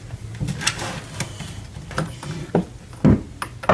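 Handling noise as a French press coffee maker is lifted down from a shelf: a few faint clicks, then two sharp knocks near the end, about half a second apart.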